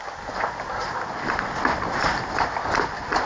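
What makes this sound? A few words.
footsteps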